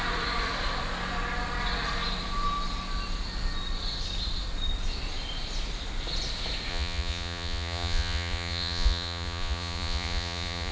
Anshuo Rd., Daren Township, Taitung County - in the morning
in the morning, Various bird tweets, traffic sound, Broadcast message sound, Chicken roar, Beside the school
Binaural recordings, Sony PCM D100+ Soundman OKM II